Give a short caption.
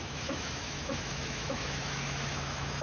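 Large vertical band saws running in a sawmill: a steady low hum under a high, constant whine from the blades. Short knocks of timber being handled come now and then.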